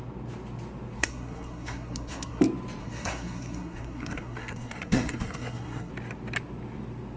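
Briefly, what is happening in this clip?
Scattered sharp clicks and taps of small hand tools and coil wire on a rebuildable dripping atomizer's metal deck, over a steady low hum.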